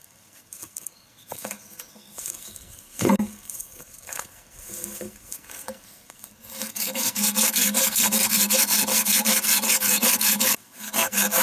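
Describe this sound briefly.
Hand saw cutting through a bamboo pole in runs of fast back-and-forth strokes, with a steady ringing note under the rasp.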